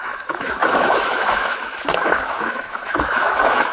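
A large tiger shark thrashing at the side of a boat, its tail churning and splashing the water, with several sharp knocks among the splashing.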